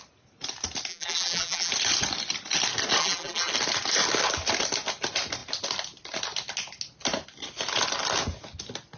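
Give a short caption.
A foil Topps Chrome baseball card pack being torn open and crinkled by hand.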